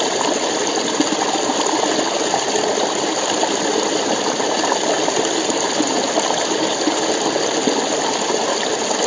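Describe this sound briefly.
Small mountain stream splashing down a short cascade over rocks, a steady, unbroken rush of running water.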